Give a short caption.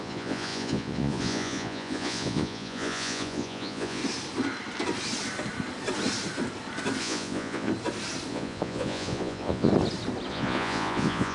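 Steam roller on the move at walking pace.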